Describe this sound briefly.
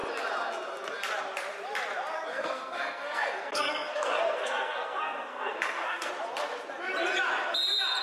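Live basketball play in an echoing gym: a ball dribbling and bouncing on the hardwood floor, with players and coaches shouting throughout.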